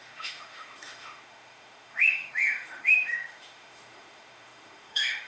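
Cockatiel chattering softly, then whistling three loud, short notes in quick succession, and a single further note a couple of seconds later.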